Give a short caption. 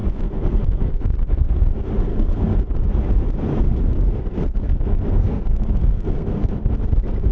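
Wind buffeting the microphone on the open deck of a moving Emerald-class harbour ferry, over the steady hum of the ferry's engines.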